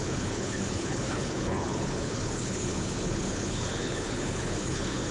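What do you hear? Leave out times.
Steady industrial machinery drone with a low hum, holding level without a break.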